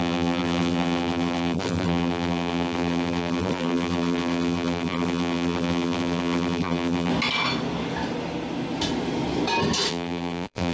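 Light clinks and knocks of cookware, a glass lid clattering onto the rim of an enamel pot, the loudest about seven and nine and a half seconds in, over a steady background hum.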